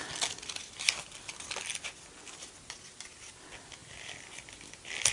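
Paper petals crinkling and rustling softly in the hands as a petal strip is wrapped and positioned around a paper rose bud, in short intermittent crackles with a slightly louder rustle near the end.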